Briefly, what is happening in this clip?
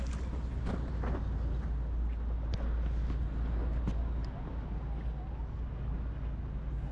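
Wind rumbling on the microphone over a steady low engine drone from a motorboat on the water.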